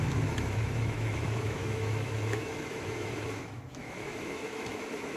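A low, steady mains-type electrical hum over faint room noise, which weakens after about three seconds.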